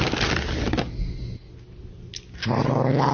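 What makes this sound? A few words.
dog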